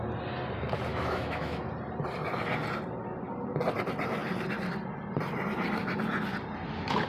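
Scratching and rubbing from cardboard and paper brushing against the camera as it is handled, with a few light knocks.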